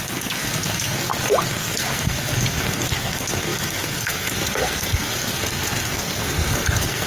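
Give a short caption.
Steady light rain, with scattered single drops landing close by, some of them dripping off the eave of a tiled roof.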